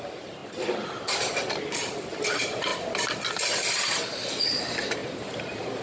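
Crockery and cutlery clinking and knocking: a string of short, sharp clinks, thickest in the middle, over a steady background hum.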